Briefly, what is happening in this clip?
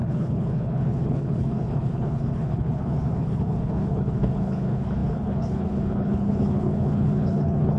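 Mercedes-Benz O 530 G Citaro articulated bus under way, its diesel engine and ZF automatic gearbox running with a steady low drone and a whine that rises slowly as the bus picks up speed.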